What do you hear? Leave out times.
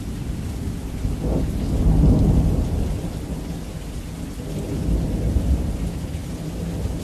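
Steady rain with rolling thunder.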